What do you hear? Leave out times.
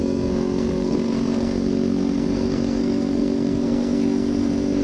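A Phatmoto Rover motorized bicycle's 79cc four-stroke single-cylinder engine running at steady throttle.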